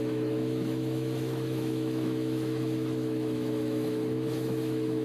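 Outboard motor of a small boat running steadily at cruising speed, a constant engine drone with a rushing noise over it.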